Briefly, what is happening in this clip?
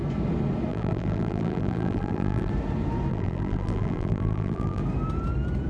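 Airbus A320's turbofan engines spooling up to takeoff thrust during the takeoff roll, heard from inside the cabin.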